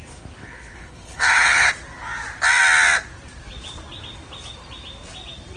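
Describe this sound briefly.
House crow cawing: two pairs of loud, harsh caws.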